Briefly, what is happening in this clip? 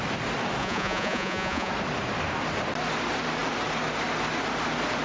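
Tennessee Tornado steel roller coaster train rolling into the station on its track with a steady rumble.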